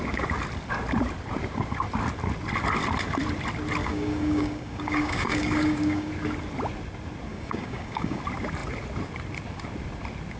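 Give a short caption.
Dogs swimming and wading in lake water.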